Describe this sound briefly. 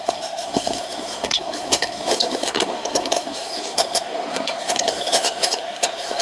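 Knife blade scraping and shaving a thin bamboo strip in many short, irregular strokes.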